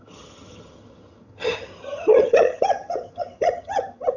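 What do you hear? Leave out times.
A woman laughing.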